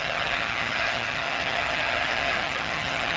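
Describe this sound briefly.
Massey Ferguson 385 tractor's four-cylinder diesel engine running under load as it pulls a chisel plow through the soil, its note shifting a few times.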